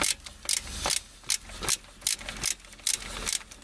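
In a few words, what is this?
ratchet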